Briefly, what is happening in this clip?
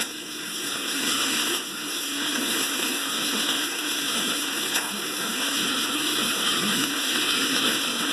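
Chopped onion, potato and pepper frying in a cast iron skillet, a steady sizzle, stirred now and then with a fork.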